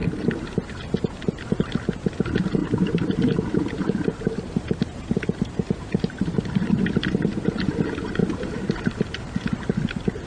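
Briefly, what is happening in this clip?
Underwater sound in a shallow reef pool, heard through a camera housing: a constant faint crackle of thin clicks.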